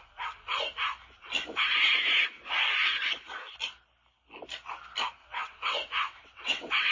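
Animal barks and screeching calls: a run of short calls builds into a longer, louder outburst, dies away briefly about halfway, then repeats the same pattern.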